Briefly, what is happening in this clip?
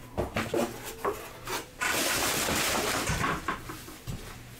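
Trading cards and their packaging being handled: scattered faint clicks and rustles.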